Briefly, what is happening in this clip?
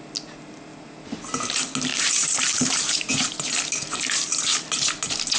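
Diced raw chicken breast being stirred with a silicone spatula in a stainless steel bowl to coat it in oil and seasoning: wet squelching with quick clicks and scrapes of the spatula against the bowl.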